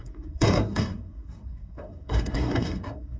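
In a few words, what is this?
teapot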